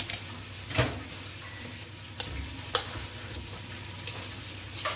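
Metal spoons clinking against a metal mixing bowl and a wok: a handful of sharp clicks, the loudest about a second in and two close together near the end, over a steady low hum.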